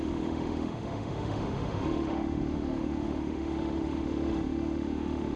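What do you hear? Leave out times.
Honda XLR250's single-cylinder four-stroke engine running steadily under throttle as the motorcycle rides along a snowy track.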